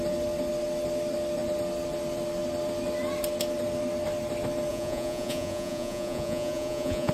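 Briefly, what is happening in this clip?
Steady machine hum with two held tones over a low noise bed, from bench equipment running in a small workshop.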